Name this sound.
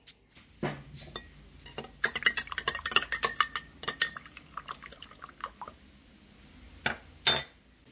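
spoon in jar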